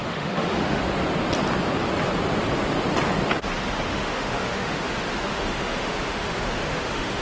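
Mountain stream water rushing: a steady, even hiss of flowing water, with a brief dip a little before three and a half seconds in.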